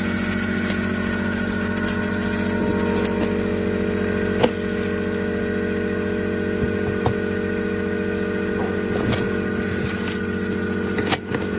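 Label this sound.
motor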